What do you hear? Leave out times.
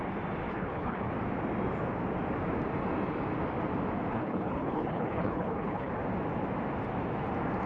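Jet airliner engines running with a steady rushing noise.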